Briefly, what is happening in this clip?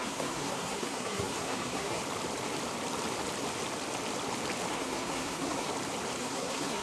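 Inflatable hot tub's air-bubble system running: a steady, even rush of bubbling, churning water, with a few faint splashes.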